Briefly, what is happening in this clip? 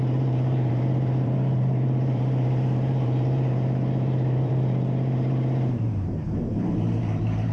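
1974 Century Resorter's 302 Ford V8 inboard running very loud through unmuffled exhaust, held steady at about 2000 rpm.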